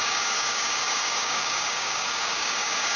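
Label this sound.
hot-air blower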